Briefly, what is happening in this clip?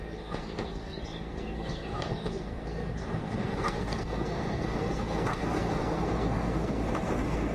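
BR Class 122 single-car diesel railcar approaching and passing beneath, its engine and wheels on the rails growing steadily louder to a peak.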